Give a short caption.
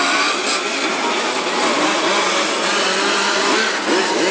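A field of large-scale radio-controlled Formula 1 cars with small two-stroke petrol engines racing together, several engines overlapping, each pitch rising and falling as the cars accelerate and slow through the corners.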